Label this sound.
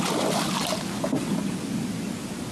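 fish splashing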